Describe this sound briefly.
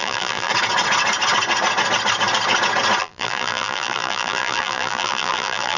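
Steady abrasive scratching of the steel hammer head as it is sanded, broken several times by short silent breaks.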